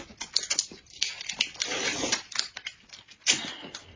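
Close-up eating sounds: noodles slurped from a bowl, mixed with a small plastic snack wrapper being torn open and crinkled. The noise swells into a hissy slurp about two seconds in, among short crackles.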